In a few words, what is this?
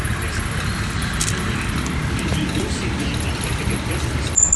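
background noise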